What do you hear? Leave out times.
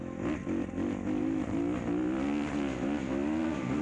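Dirt bike engine revving.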